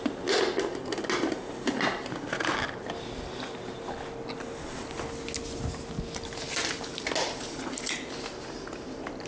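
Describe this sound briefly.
Scattered plastic clicks and knocks as the lid and work bowl of a KitchenAid food chopper are fitted and handled, its motor not yet running.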